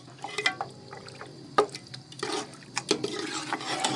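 Metal spoon stirring beef trotters as they fry in oil and masala in a cooking pot: irregular scrapes and knocks against the pot over the wet sizzle of the frying, with one sharp knock near the middle.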